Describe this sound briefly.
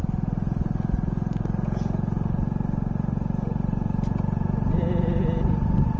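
Engine of a moving road vehicle running steadily, with a constant high whine above the low drone, heard from on board.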